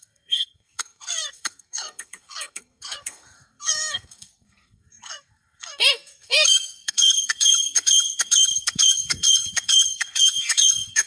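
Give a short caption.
Female grey francolin calling.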